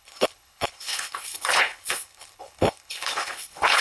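Pages of a hardcover picture book being turned and handled: two bursts of paper rustling, one about a second in and a louder one near the end.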